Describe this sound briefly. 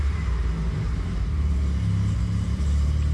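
Mazda RX-7 FD's twin-rotor 13B rotary engine idling at about 1,100 to 1,250 rpm while still warming up.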